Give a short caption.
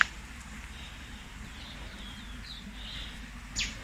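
Forest birds calling: scattered short chirps.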